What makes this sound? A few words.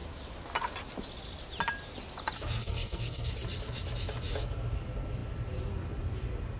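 blood pressure cuff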